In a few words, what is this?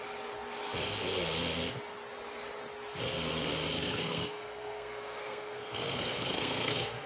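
snoring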